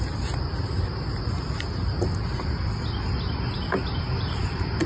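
Steady high-pitched trilling of insects, with a couple of faint clicks about three and a half and four and a half seconds in.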